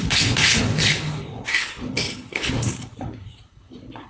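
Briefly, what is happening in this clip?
Close-up eating sounds: a person chewing rice noodles with spicy pounded salad and fresh vegetables, with many short, crisp crunches and clicks.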